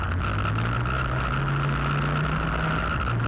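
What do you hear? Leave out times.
Dirt-track race car's engine heard from inside the car, loud and continuous, its pitch climbing and dropping several times as the car accelerates and lifts off. A steady hiss runs underneath.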